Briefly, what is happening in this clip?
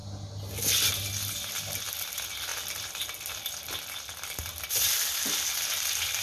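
Slices of Chinese New Year cake pan-frying in hot oil in a wok.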